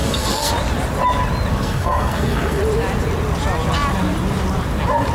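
A dog giving short yips and whines several times over the murmur of people talking.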